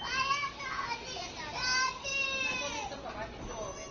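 A steady door-warning buzzer on a Taiwan Railway EMU800 commuter train cuts off just after the start as the doors slide shut. Over it a child's high voice calls out loudly several times, rising and falling in pitch.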